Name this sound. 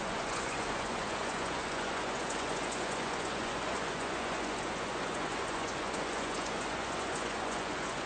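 nature sounds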